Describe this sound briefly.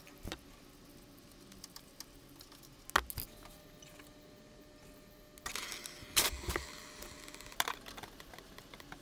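Scattered clicks and clinks of hand tools on metal as hose clamps on power steering hoses are loosened.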